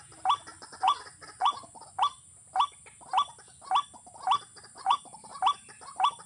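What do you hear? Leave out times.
Recorded watercock call played on a loop from a small speaker as a lure.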